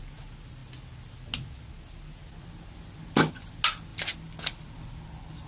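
A handful of sharp clicks from a metal lipstick tube and its cap being handled. The first and loudest comes a little past halfway, followed quickly by about four lighter ones.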